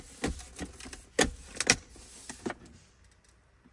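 Plastic clicks and knocks of a 2016 Ram 2500's centre console lid and inner tray being handled and opened. About a dozen sharp clicks come in the first three seconds, the loudest two about half a second apart in the middle.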